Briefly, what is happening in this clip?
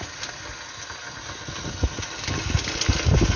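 Bacon frying in a small stainless steel dish on a camp stove.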